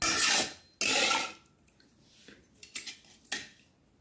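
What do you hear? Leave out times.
Metal spatula stirring and scraping a thin masala gravy around a metal wok-style pan, in repeated strokes.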